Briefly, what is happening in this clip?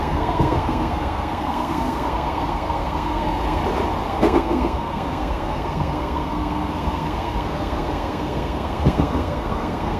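Interior running noise of a British Rail Class 150 Sprinter diesel multiple unit under way: a steady drone from its Cummins turbo-diesel and wheels on rail. A few short knocks, some in pairs, come as the wheels pass over rail joints.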